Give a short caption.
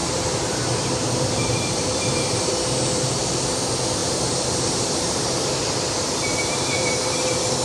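Steady high-pitched drone of insects outdoors, with a faint low hum underneath and a few faint short chirps.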